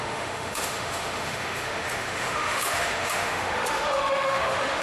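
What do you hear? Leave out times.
Badminton rackets striking a shuttlecock during a rally: several sharp hits, irregularly spaced, over the low murmur of an indoor arena.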